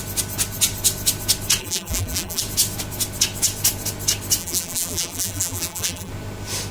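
Hand-squeezed rubber air blower puffing air over a freshly heated circuit board to cool it: a quick, even run of short puffs, about four to five a second, that stops about five and a half seconds in.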